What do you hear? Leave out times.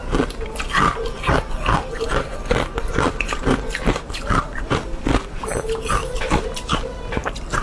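Close-miked chewing and biting of a sugar-coated jelly candy: a dense run of irregular mouth clicks and squishing strokes.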